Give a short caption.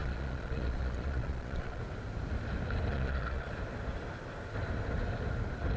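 Wind buffeting the camera microphone in a steady low rumble, with cloth from a sleeve brushing over the microphone.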